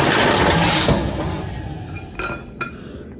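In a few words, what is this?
baking sheet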